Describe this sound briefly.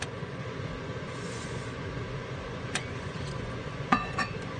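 Meat and vegetables sizzling and being stirred in a stainless-steel pot.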